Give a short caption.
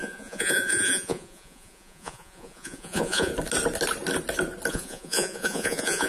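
A spoon stirring salt into water in a glass bowl, with quick irregular clinks of the spoon against the glass as the salt is dissolved into brine.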